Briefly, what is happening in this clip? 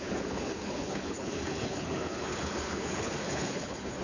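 Freight train's cars rolling past close by: a steady, loud rumble and clatter of steel wheels on the rails.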